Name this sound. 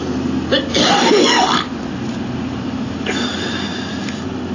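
cough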